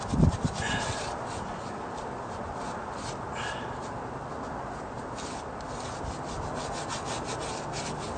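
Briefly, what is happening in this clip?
Paintbrush rubbing paint into rough, sandy stucco in many short repeated scrubbing strokes.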